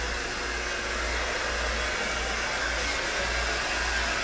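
Hair dryer running steadily in a salon during a haircut.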